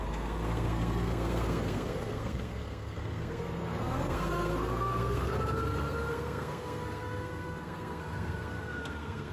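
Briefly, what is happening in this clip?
Tractor engine working a rotary tiller through wet paddy mud.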